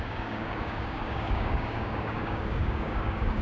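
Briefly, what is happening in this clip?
A jet airliner passes close.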